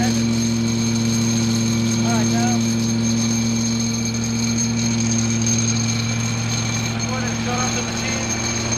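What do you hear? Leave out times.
Small gasoline engine of a carpet-cleaning machine running at a steady speed.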